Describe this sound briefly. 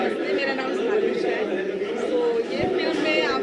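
Speech: several people talking at once, with overlapping chatter.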